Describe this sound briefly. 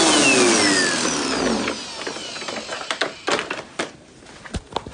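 Bagless vacuum cleaner switched off.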